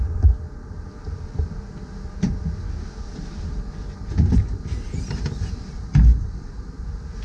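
A few scattered knocks and thumps from a hinged wooden hatch lid in a boat's dash being unlatched and swung open on its gas strut. The loudest thumps come about half a second and about five and a half seconds in, with a small cluster of knocks in between.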